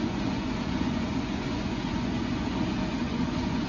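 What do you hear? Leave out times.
Coal forge being fired, with air driven through the fire.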